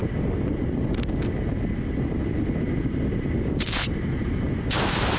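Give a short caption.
Heavy wind rushing over the microphone of a camera moving downhill at about 30 mph, a steady low buffeting.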